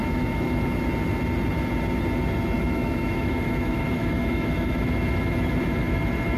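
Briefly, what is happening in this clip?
Helicopter in cruising flight heard from inside the cabin: a loud steady drone of engine and rotor, with several constant whining tones above it.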